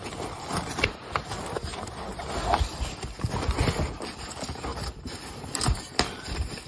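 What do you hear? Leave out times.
Styrofoam packing foam and packaging being handled and moved close to the microphone: irregular rustling with many small knocks and bumps.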